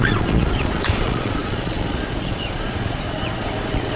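A few short bird calls near the start over a steady low outdoor rumble, with one sharp click about a second in.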